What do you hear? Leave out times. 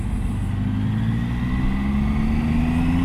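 Triumph Tiger 800 XCa's three-cylinder engine accelerating hard, its pitch rising steadily.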